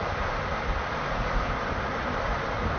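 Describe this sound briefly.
Road traffic noise: a steady hiss of passing vehicles with irregular bursts of low rumble.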